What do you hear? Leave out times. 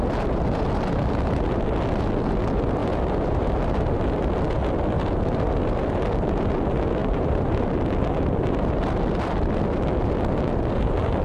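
Steady wind noise buffeting the microphone over the road noise of a car being driven.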